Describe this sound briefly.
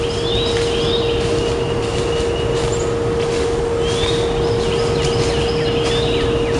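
Woodland songbirds calling, repeated rising chirps in two short runs, over a steady hum. Faint crunches of footsteps in dry leaf litter are mixed in.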